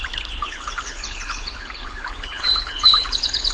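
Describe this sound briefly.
Recorded birdsong: many birds chirping and trilling over a steady background hiss. It is a loop.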